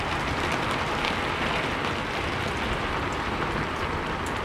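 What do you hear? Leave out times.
Steady rain falling on a rooftop.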